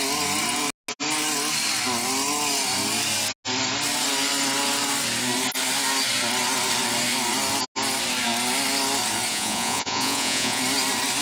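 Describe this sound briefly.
Petrol brush cutter running under load as it cuts roadside grass, its engine pitch wavering up and down as the operator works the throttle through the weeds.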